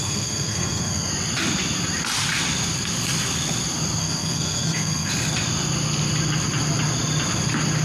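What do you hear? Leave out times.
Steady outdoor insect chorus, several high-pitched tones holding on without a break.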